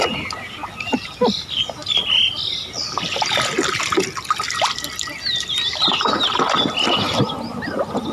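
Floodwater splashing and dripping as a bamboo pole is worked beside a banana-trunk raft, in many short irregular splashes, with birds chirping now and then.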